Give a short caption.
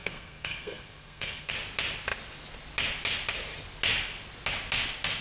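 Chalk writing on a blackboard: a long, irregular run of sharp taps and short scratchy strokes as letters and symbols of a chemical formula are chalked.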